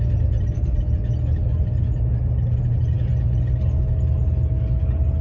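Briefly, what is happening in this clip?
Bus cabin at highway speed.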